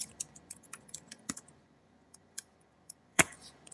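Typing on a computer keyboard: a quick run of keystrokes for about a second and a half, then a few scattered key presses, the loudest one about three seconds in.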